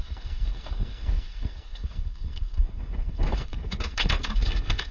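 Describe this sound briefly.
A cobia of about 10 kg is hauled from the water and lands on a small boat's deck.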